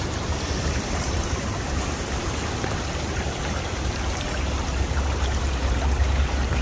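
Creek water running steadily over a shallow, stony bed, heard as an even hiss, with a low rumble of wind on the microphone that grows stronger in the second half.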